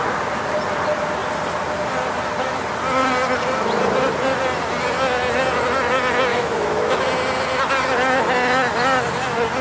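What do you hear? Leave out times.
Wild bees buzzing in a continuous hum around their nest in an old car wreck, swelling louder a few times as bees fly close past.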